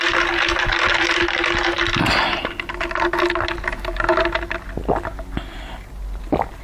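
Close-miked eating sounds: small clicks and wet mouth noises, busiest in the first couple of seconds and sparser after, over a faint steady hum.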